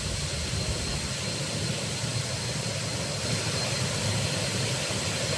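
Waterfall and cascading stream water pouring, a steady, even rushing sound.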